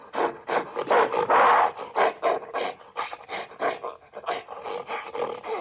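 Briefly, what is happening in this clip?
Gorilla calling: a dense run of short grunting and panting pulses.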